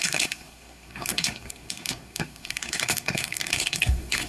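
Irregular small plastic clicks and taps as an action figure is handled and seated in the waist clip of its clear plastic flight stand, with a short pause about half a second in.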